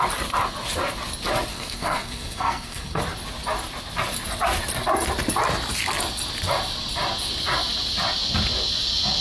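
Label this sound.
dog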